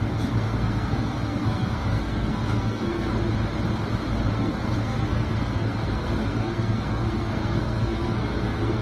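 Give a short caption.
Steady cabin noise of a jet airliner in flight during its descent to land: engine drone and rushing airflow at a constant level.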